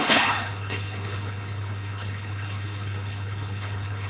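A steel ladle clattering against an aluminium kadai as masala paste is tipped into hot oil, then a few lighter clinks of metal on metal over faint frying and a steady low hum.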